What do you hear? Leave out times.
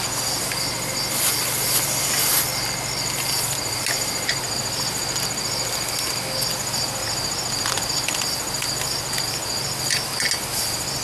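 Insects trilling steadily: a fast, high chirping that does not let up. Over it come scattered light clicks and taps as a stainless hose clamp is handled and tightened onto aluminium tubing with a nut driver.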